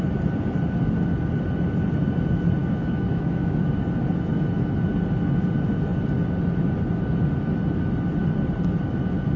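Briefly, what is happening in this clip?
Cabin noise of a jet airliner on its approach, heard from a window seat over the wing: a steady low rush of engine and airflow with several thin steady whining tones on top.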